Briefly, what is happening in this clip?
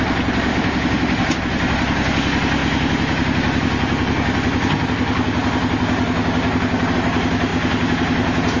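An engine running steadily at one constant speed, a low even hum that never changes, with no revving.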